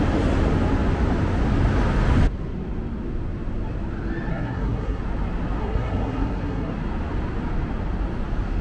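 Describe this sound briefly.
City street ambience.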